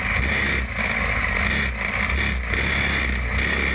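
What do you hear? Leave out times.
Champ buggy go-kart engine running hard, recorded onboard the kart, its sound swelling and dipping over and over as it races around the track.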